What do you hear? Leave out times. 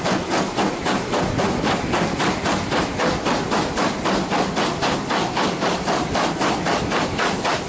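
Steam locomotive hauling its train at a steady pace.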